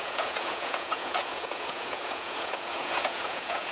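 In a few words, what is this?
diesel train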